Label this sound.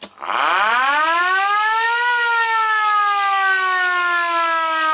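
siren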